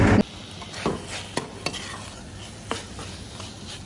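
A spatula stirring prawns through a thick curry-leaf paste in a kadai: a few faint, scattered scrapes and taps of the spatula on the pan. A steady hiss in the first half-second cuts off abruptly.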